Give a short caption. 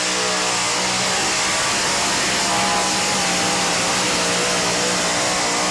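Two-wheel-drive pulling truck's engine running hard under load as it drags a weight-transfer sled down the dirt track, a steady loud tone that wavers slightly in pitch.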